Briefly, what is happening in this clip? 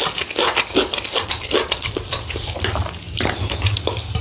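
Close-miked eating sounds: chewing and lip smacking of saury kimchi stew and rice.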